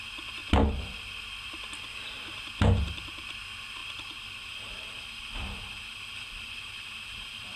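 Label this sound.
thump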